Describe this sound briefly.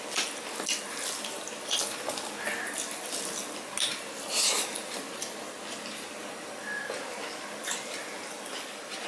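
Close-miked eating sounds: fingers squishing and mixing rice with fish curry on a steel plate, and wet, smacking chewing, with irregular sharp little clicks throughout.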